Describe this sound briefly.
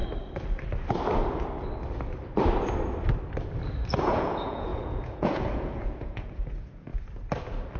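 Soft tennis rally.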